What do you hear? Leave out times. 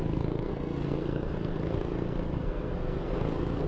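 Motorcycle engine running while riding at low speed, with wind rumbling on the microphone. The engine note rises and falls several times in the first part.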